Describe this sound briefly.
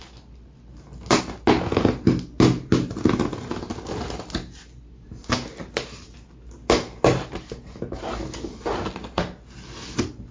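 Packing tape on a cardboard box being slit and torn away, with irregular rips, scrapes and knocks of the cardboard being handled.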